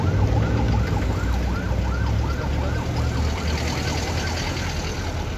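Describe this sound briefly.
Emergency vehicle siren in a fast yelp.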